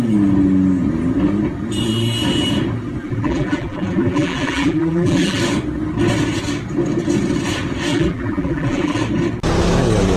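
Motorcycle engine heard from the rider's helmet camera, its pitch rising and falling several times as the rider speeds up and eases off, over a steady rush of road noise. About nine seconds in, the sound cuts suddenly to a louder, noisier background.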